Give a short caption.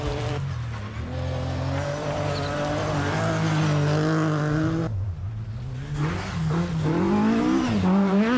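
Rally cars at full speed on a gravel stage, one after another, engines revving hard and rising and falling in pitch through gear changes.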